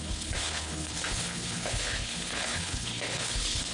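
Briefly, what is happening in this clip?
Eggplant strips and diced salted fish stir-frying in a hot wok: a steady sizzle with frequent scraping clicks as they are stirred.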